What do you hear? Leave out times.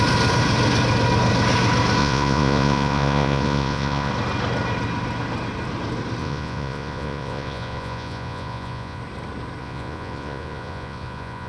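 A double-stack freight train moving away after passing, led out by its rear distributed-power locomotive, a GE ES44AC (GEVO) diesel.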